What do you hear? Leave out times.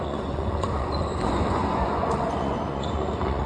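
Badminton rally.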